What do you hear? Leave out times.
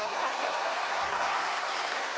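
A large theatre audience applauding.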